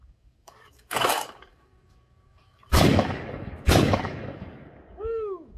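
Two shotgun shots about a second apart from a Tristar Trinity 16-gauge over-and-under, each followed by a long fading echo; the second shot breaks the clay. A brief burst of noise comes about a second before the shots, and a dog gives a short falling yelp after them.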